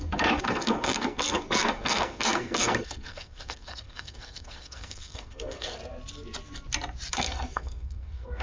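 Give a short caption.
Hand ratchet clicking as bolts are run in on a motorcycle's rear shock mounting.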